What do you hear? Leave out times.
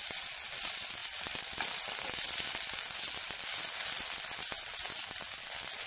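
Sliced smoked chicken sausage and potatoes sizzling in oil in a frying pan. The sizzle eases off gradually.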